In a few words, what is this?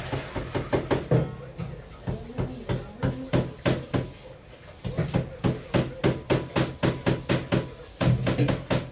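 kitchen knocking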